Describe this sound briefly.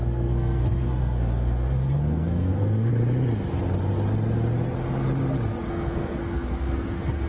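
Porsche Panamera Turbo's twin-turbo V8 idling steadily.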